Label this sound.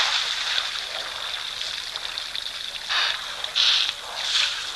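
lion drinking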